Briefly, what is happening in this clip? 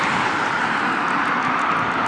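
Steady rush of road traffic on a highway, swelling and fading as vehicles pass.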